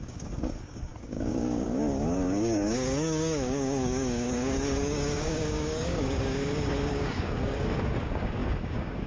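KTM 250 EXC two-stroke enduro motorcycle engine, heard from the rider's helmet. It is off the throttle for about two seconds, then revs hard under acceleration with the pitch wavering as the throttle works. The pitch drops once partway through, holds, and eases back to a rough rumble near the end.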